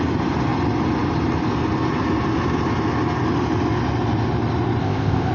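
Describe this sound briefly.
Combine harvester running steadily while cutting wheat: a continuous engine drone with a strong low hum.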